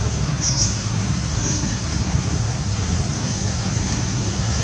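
Outdoor background: a steady low rumble, with two short high chirps in the first two seconds.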